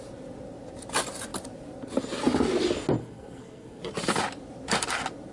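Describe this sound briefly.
Small objects being handled: about eight short, irregular scrapes and rustles with light clicks, over a faint steady hum.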